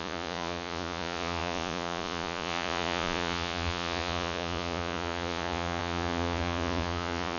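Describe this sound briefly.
Small sea waves washing up onto a sandy shore, with wind buffeting the microphone.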